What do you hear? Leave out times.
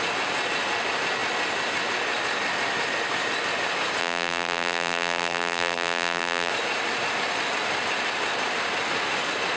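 Continuous-motion form-fill-seal packaging machine for microwave popcorn pouches, running at about 350 pouches a minute: a steady, even mechanical noise without let-up.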